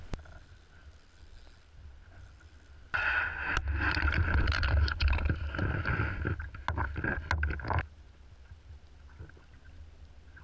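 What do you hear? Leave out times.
Wind rumbling on the microphone of a kayak-mounted camera, with water and handling noises on the kayak.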